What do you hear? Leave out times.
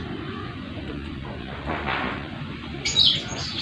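Small birds chirping: short high chirps.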